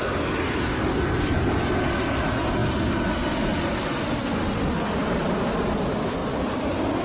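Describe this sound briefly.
Boeing 737 airliner passing low overhead on final approach.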